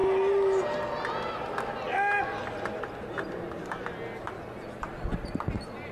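Basketball arena ambience during warm-ups: a long held vocal note ends about a second in, a short loud voiced call comes about two seconds in, then scattered sharp clicks and a few low thumps from the court.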